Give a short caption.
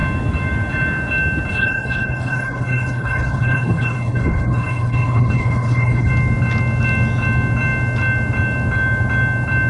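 Railroad grade-crossing warning bell ringing steadily in an even rhythm. Under it is the low, steady rumble of an approaching diesel freight train.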